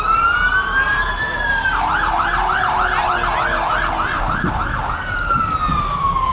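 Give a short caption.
Fire truck's siren sounding.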